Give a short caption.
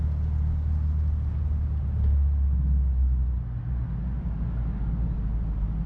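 Diesel dispenser pumping fuel through the nozzle into a pickup's tank: a steady low hum.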